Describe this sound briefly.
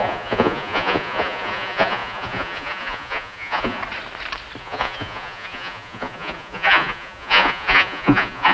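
Horse hooves and footsteps on dirt.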